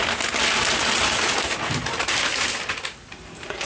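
Clear plastic pattern sleeves and a paper envelope crinkling and rustling as a bundle of cross-stitch charts is handled; the crackle dies down about three seconds in.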